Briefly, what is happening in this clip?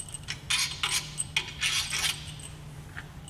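Small metal parts clinking and rattling in irregular short clusters as the clutch pack is unbolted and removed from an Audi R8's flywheel by hand.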